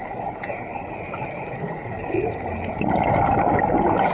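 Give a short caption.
A scuba diver breathing through a regulator underwater, heard muffled in a camera housing.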